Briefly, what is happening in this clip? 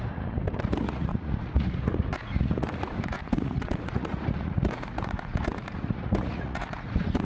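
Many fireworks going off at once: a dense, unbroken barrage of overlapping bangs and crackles.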